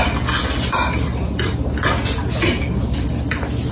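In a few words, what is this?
cutlery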